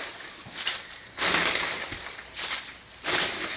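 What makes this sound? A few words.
packing peanuts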